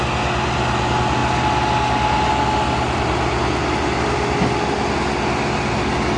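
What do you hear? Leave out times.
Massey Ferguson 385 diesel tractor engines working hard under load as they haul a heavily loaded sugarcane trolley: a loud, steady heavy engine drone.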